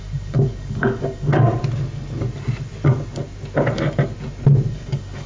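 Plastic bearing housing of a top-loading washing machine being turned and pressed into place on the tub around the drum shaft: a series of irregular knocks and clicks of plastic parts meeting.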